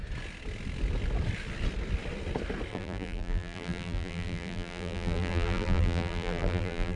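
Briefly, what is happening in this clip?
Mountain bike riding down a steep, rough dirt trail: a steady rumble of tyres over the ground, with the bike clattering and rattling over bumps.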